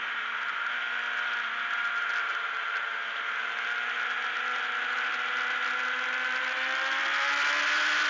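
Race motorcycle engine heard from an onboard camera, running at high revs through a long corner with wind rush over it; the pitch sags slightly mid-corner, then rises steadily over the last few seconds as the bike accelerates out.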